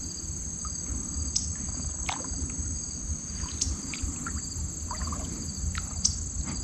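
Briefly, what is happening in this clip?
Crickets and other insects trilling steadily.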